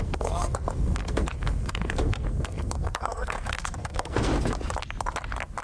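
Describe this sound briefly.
Field rocks being tossed from a pickup bed onto a rock pile, clacking and knocking against each other and the truck bed many times in quick, irregular succession.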